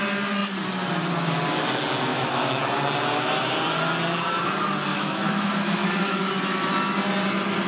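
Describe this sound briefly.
Yamaha cadet-class two-stroke kart engines racing past, their pitch rising and falling as the karts accelerate out of corners and ease off into them.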